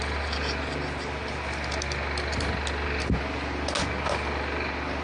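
Plastic Lego pieces knocking and clicking as a built figure is handled and set down on a table: a soft thump about three seconds in, then a few sharp clicks.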